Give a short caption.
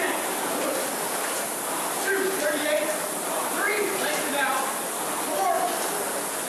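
A coxswain's voice calling out continuously to a rower during a 2K test, over the steady whir of an air-resistance rowing machine's flywheel.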